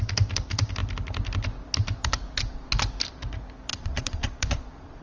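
Computer keyboard typing: a quick, irregular run of key clicks that stops about a second before the end.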